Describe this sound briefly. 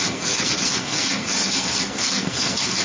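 Floppy disk drives' head stepper motors clicking rapidly and unevenly under Arduino control, starting suddenly, with a faint low hum underneath.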